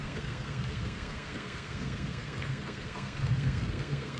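Steady rain falling, an even hiss, under a low rumble that swells about three and a half seconds in.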